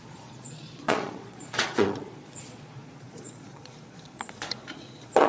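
Baby monkeys eating cake at a table: a handful of short knocks and handling noises from hands and plates on the tabletop, the loudest about five seconds in.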